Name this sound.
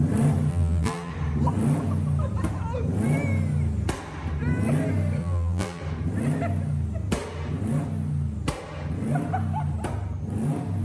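car exhaust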